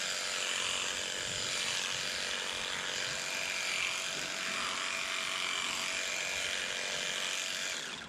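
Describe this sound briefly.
Corded electric livestock clippers running steadily as they trim the hair of a cow's tail switch: a high buzz over a steady hum.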